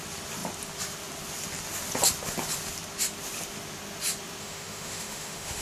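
Dog and kitten play-fighting on a bed: scattered scratchy rustles of the bedsheet and paws scrabbling on the fabric, loudest about two seconds in, over a faint steady hum.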